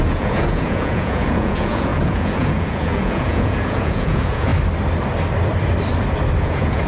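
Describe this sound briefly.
Vintage M-24 tram running along the street, heard from inside the passenger car. A steady low rumble of wheels on rail, with scattered sharp clicks and knocks from the track.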